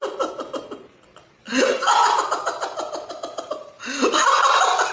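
A person laughing loudly in three bursts, the second and third longer and louder.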